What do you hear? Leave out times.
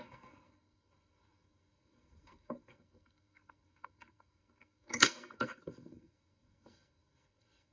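Handling noise as metal guitar potentiometers and wires are moved and set down on a wooden board: short bursts of rattling and scraping.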